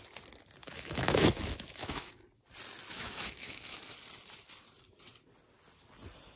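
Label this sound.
plastic bag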